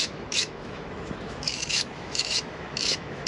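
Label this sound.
wire brush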